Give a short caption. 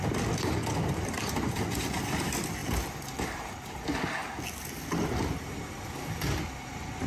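Mack TE rear-loader garbage truck's engine running steadily, with many short sharp knocks and clanks over it.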